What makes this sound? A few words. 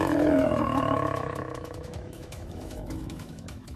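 lion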